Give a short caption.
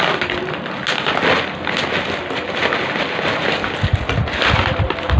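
Clear plastic bag crinkling and rustling as crispy mushroom crackers are shaken out of it onto a plate, with the crisps crackling.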